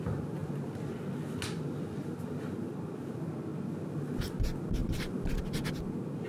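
Steady low room hum, with a single sharp click early and a quick cluster of clicks and low knocks from about four to five and a half seconds in.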